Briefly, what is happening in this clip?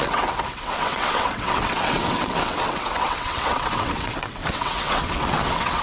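Skis sliding and scraping over a groomed piste on a downhill run, with wind buffeting the microphone: a loud, continuous rushing noise with a faint steady whine beneath it.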